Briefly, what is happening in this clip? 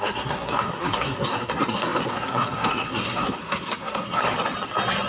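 Flaxseeds and water boiling in an aluminium pot on a gas stove.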